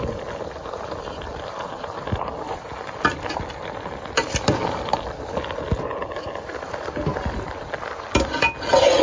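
Pork pieces sizzling in an aluminium pot while a metal spoon stirs them, now and then clinking sharply against the pot's side. Near the end comes a louder burst of metal clatter and rubbing.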